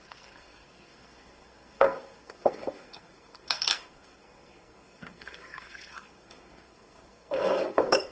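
Beef broth being poured from a measuring cup into an Instant Pot's inner pot, with clinks of the cup against the pot. It comes as a few short splashes and knocks, then a longer pour near the end.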